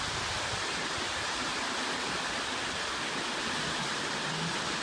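Steady rushing wash of surf breaking on the beach, with no distinct events.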